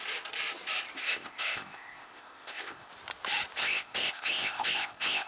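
RC rock crawler's electric motor and gears whining in short, stop-start bursts as the throttle is blipped, with tyres scrabbling on rock; the bursts are most frequent and loudest a little past halfway.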